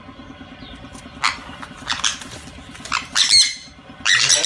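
Sun conures squawking: short, harsh screeches, a few spaced ones at first, then a quick run of several close together near the end.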